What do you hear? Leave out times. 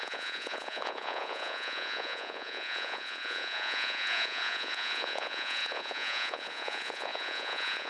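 Kawasaki T-4 jet trainers' twin turbofan engines running as they taxi, a steady high whine over a rushing roar.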